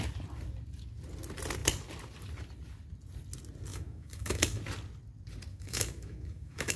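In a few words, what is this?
pruning shears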